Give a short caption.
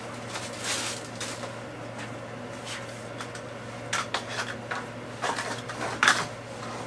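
Cardboard boxes and paper packing being handled and unpacked.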